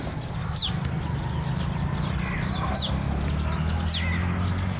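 Birds calling: one bird gives three short, falling whistled notes, about a second in, at three seconds and just after four seconds. Fainter chirps of other birds and a steady low rumble sit beneath them.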